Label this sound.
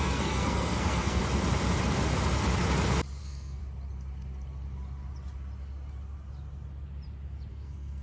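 farm machinery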